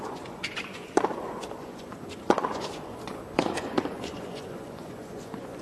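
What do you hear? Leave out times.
Tennis ball struck back and forth in a baseline rally on a hard court.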